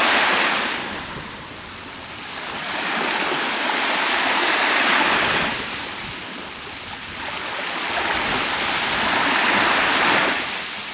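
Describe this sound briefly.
Baltic Sea waves breaking on a beach.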